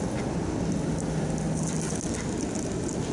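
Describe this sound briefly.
Small fire of sticks and kindling burning, with faint scattered crackles and pops over a steady low hush.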